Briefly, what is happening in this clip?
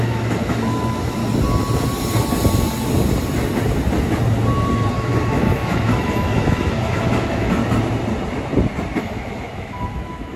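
JR 205 series electric commuter train pulling out of the station and running past on the rails: a low hum and wheel rumble, with motor tones that step up in pitch as it gathers speed.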